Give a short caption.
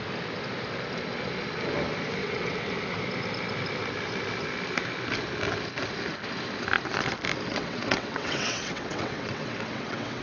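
HO-scale model train running past, its locomotive motor and wheels on the track making a steady rolling hum, with scattered sharp clicks.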